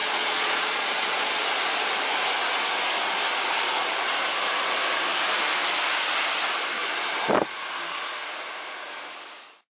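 Hand-held hair dryer with a concentrator nozzle blowing steadily at close range, used to stretch out tight natural curls. A brief knock about seven and a half seconds in, after which the noise is quieter and fades out.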